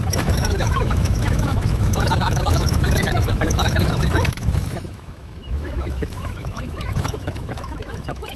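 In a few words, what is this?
jeep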